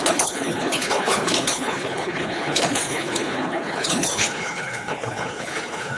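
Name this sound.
power press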